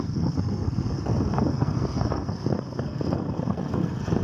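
Wind buffeting the microphone on a motorbike riding at speed, over the bike's engine and road noise, steady and loud.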